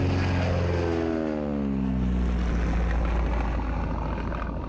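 Propeller aircraft flying past: a loud engine drone whose pitch falls steadily about a second in as it passes, leaving a low rumble that fades near the end.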